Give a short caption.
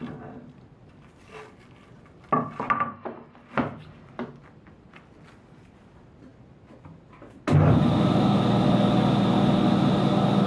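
Pieces of wood knocked and slid into place on a table saw's cast-iron top, a few scattered knocks.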